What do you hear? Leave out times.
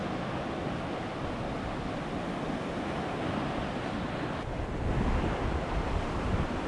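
Small sea waves breaking and washing up a sandy, rocky beach, swelling louder as each wave comes in, with wind rumbling on the microphone.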